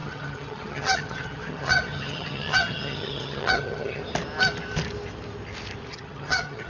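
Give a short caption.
Waterfowl calling.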